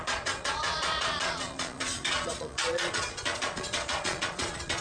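Metal hibachi spatula clacking and chopping on the steel flat top of a Blackstone griddle: a rapid, irregular run of sharp metal-on-metal taps, about three to four a second, as the rolled egg is cut up next to the rice.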